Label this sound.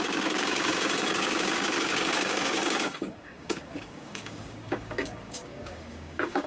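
sewing machine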